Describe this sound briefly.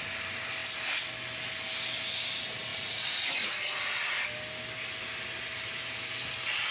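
Hart 6-gallon, 5.5 peak horsepower wet/dry vac running with a steady whine, its water extractor nozzle sucking shampoo water out of soaked carpet.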